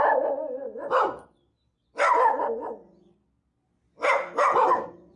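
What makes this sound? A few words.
dog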